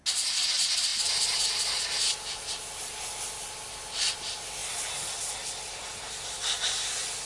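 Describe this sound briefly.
Airbrush spraying dark green acrylic camouflage paint: a steady hiss of air and paint over a faint steady hum.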